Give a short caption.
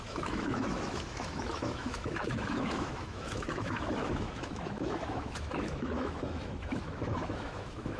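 Canoe paddling: paddle blades dipping and pulling through river water beside an aluminium canoe hull, with frequent short splashes, drips and clicks over the wash of moving water.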